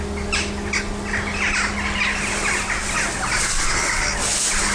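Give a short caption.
Many birds calling and chattering at once in dense, overlapping short calls.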